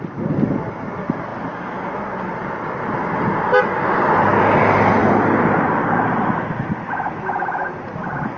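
A vehicle passes, its noise swelling and fading. A single short, loud horn toot sounds about three and a half seconds in, and a run of short horn honks follows near the end.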